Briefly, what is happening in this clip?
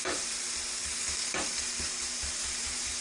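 Diced bacon sizzling on a flat-top griddle in hot oil and butter, a steady frying hiss.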